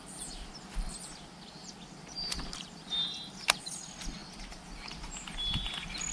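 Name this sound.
birds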